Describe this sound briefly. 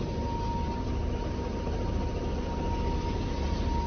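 Helicopter engine and main rotor running on the ground before takeoff, heard from inside the cabin: a steady low rumble with a constant high whine.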